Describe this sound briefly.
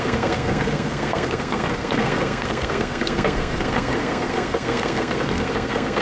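Steady rain on a window pane, an even wash of sound with many small sharp drop ticks scattered through it.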